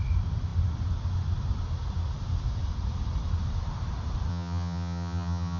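Steady outdoor background noise: a constant low rumble under a broad hiss, with a thin, high, steady insect buzz above it.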